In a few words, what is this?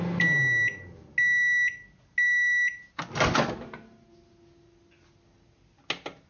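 microwave oven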